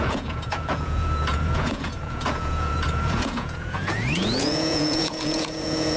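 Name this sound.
post driver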